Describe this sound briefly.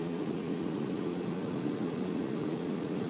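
Steady cabin noise inside a Boeing 757-200 airliner descending to land: a low, even drone of its turbofan engines and the airflow over the fuselage, heard from a window seat beside the wing, with no change in pitch or level.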